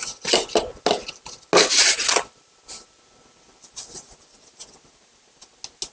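Scoop scraping through granulated sugar in a plastic tub and sugar pouring into a stainless-steel mixing bowl: a run of short scratchy rustles, a louder hiss of pouring sugar about two seconds in, then only faint light clicks.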